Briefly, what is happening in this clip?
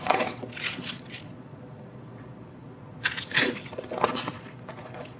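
Medicine boxes and small pill containers being rummaged through in a plastic storage box: packaging rustling and crinkling with small clicks and knocks, on and off.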